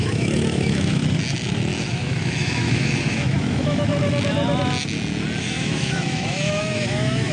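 Several small youth motocross dirt bikes running on a dirt track, their engines revving up and down as the riders ride the course.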